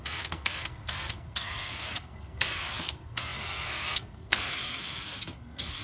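Aerosol spray can of clear coat hissing in repeated sprays over a wheel: short quick bursts for the first couple of seconds, then longer passes of about a second each.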